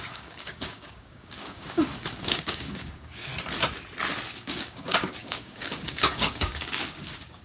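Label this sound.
snack bag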